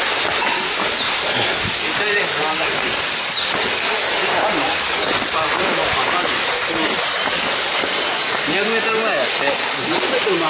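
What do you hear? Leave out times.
Indistinct chatter of a group of walkers, with scattered footsteps and short clicks on the path.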